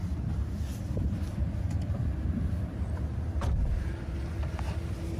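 Low, steady rumble of a 5.7-litre Hemi V8 idling, heard from inside the pickup's cab. A single sharp knock about three and a half seconds in.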